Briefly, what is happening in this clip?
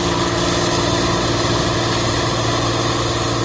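Claas Dominator 108 combine harvester running under load while harvesting corn: engine and threshing machinery make a steady, many-toned drone.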